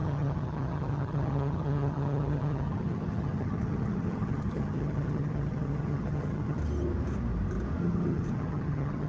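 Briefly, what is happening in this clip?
Steady road and engine noise inside a vehicle cabin at motorway speed, with a heavy truck running close alongside.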